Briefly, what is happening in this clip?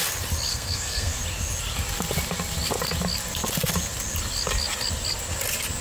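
Crackling and rustling of dry bamboo leaves and plastic rubbish as plastic bottles are pulled from a litter heap and handled.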